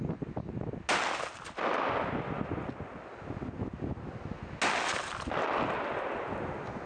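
Two gunshots about four seconds apart. Each is a sharp, loud report followed by a softer second report about two-thirds of a second later.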